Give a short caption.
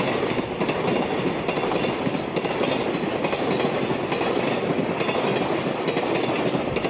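Container freight train wagons rolling past, wheels clacking over rail joints above a steady rumble of wheels on rail.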